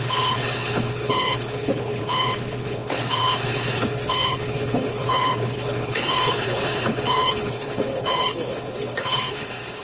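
Hospital patient monitor beeping steadily about once a second, over a low steady hum. About every three seconds a click is followed by a second-long hiss.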